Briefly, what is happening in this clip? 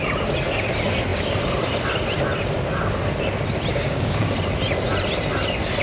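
Birds calling and chirping throughout, many short overlapping calls, over a steady low background hum.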